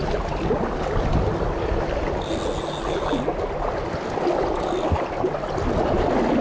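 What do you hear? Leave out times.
Shallow river current rushing and gurgling past a wading angler's legs, a steady water noise that swells and eases a little.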